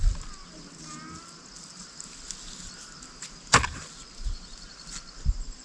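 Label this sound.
knocks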